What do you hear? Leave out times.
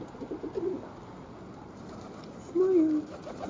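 Pigeon cooing.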